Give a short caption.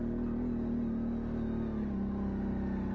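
CFMoto 1000 ATV's V-twin engine running steadily on a trail ride.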